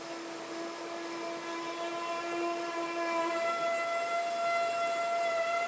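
Saxophone holding one long unbroken note rich in overtones. About three and a half seconds in, the low part of the tone drops away and a higher overtone takes over without a break. A rushing stream runs underneath.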